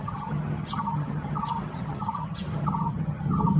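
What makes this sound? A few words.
barbet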